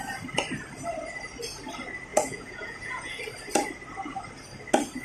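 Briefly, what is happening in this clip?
A long curved cleaver chopping through a tuna head onto a wooden log chopping block.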